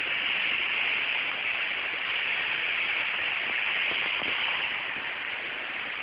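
Stream in flood, water rushing past in a steady hiss.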